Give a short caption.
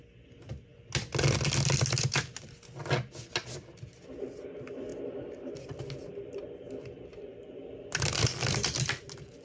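A deck of oracle cards being shuffled by hand: three short bursts of rapid clicking card edges, with scattered single card taps between them.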